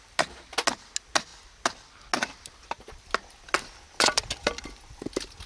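A fixed-blade knife batoned down through a stick of firewood, the blade hammered in to split it: a quick series of sharp wooden knocks, roughly two a second, with a tight cluster a little past the middle.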